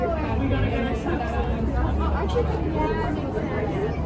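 Indistinct background chatter of several people talking at a distance, over a steady low hum.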